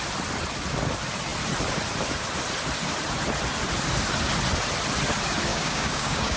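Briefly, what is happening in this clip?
Storm wind and heavy rain blowing steadily, a dense rushing noise.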